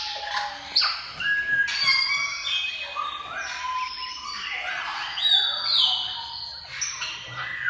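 Many parrots calling together: a dense run of overlapping squawks and short whistled calls, some gliding up or down in pitch.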